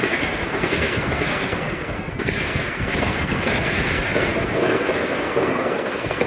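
Heavy, continuous gunfire from an exchange of fire, many shots running together into a dense crackle with no break.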